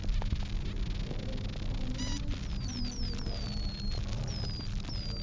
a close-up recording of spontaneous fermentation, as the cantillon brewerys lambic ferments in a large oak cask, and gas and foam escapes around the wooden plug in the top.